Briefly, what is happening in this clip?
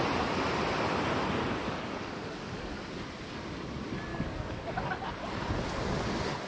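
Small ocean waves breaking at the shoreline and washing up a sandy beach.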